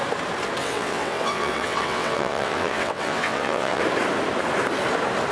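Ice skate blades gliding and scraping over rink ice, a steady scraping hiss.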